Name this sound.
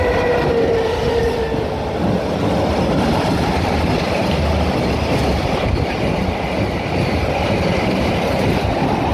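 freight train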